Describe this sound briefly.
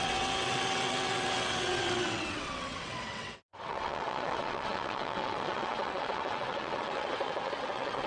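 An Isuzu water tanker truck's engine running with a steady whine over the hiss of its water cannon.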